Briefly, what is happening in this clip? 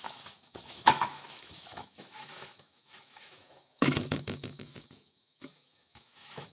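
A sheet of paper rustling and being handled in irregular bursts as the page is turned over to write on its back.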